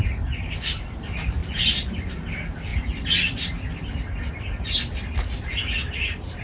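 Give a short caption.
Small birds chirping, with short high calls scattered throughout.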